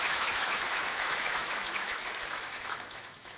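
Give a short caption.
Audience applauding.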